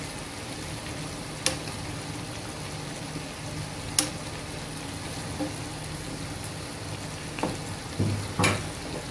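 Chicken curry simmering in a non-stick frying pan, a steady low sizzle, while a wooden spatula and a spoon gently turn the chicken pieces, with four light clicks of the utensils against the pan.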